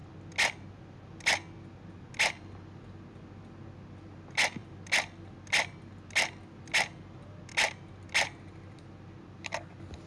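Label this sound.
airsoft gun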